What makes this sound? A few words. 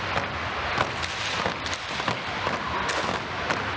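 hand clapping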